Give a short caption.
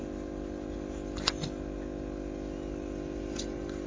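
Steady low hum of an aquarium air pump.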